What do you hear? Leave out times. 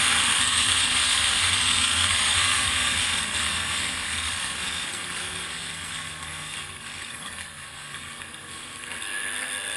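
Motorcycle engines on the move, with wind noise on the microphone.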